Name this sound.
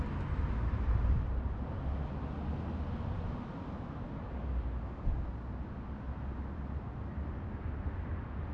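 traffic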